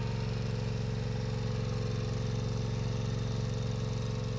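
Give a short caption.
Gasoline engine of a 2011 Country Clipper JaZee Pro zero-turn mower running steadily.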